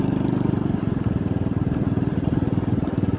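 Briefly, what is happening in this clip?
Motorcycle engine running steadily at low speed along a rough dirt track.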